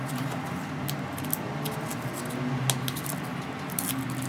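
Hands handling a small taped cardboard package, faint, with a few light clicks and taps over a steady low hum.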